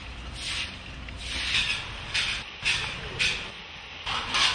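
A stiff broom sweeping wet concrete: a swishing scrape with each stroke, coming at an uneven pace of about one or two strokes a second.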